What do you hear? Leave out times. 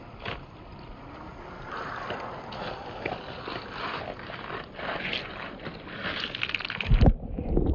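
Water splashing and sloshing around a 1/10-scale Traxxas TRX-4 crawler as it wades into a shallow rocky river, growing louder as it goes deeper.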